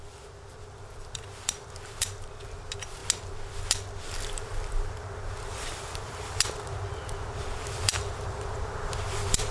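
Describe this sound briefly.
A rock struck again and again against the uncoated high-carbon steel spine of a Silky Gomboy 240 folding saw, used as a flint and steel to throw sparks into charred punk wood. The strikes are short, sharp and irregularly spaced.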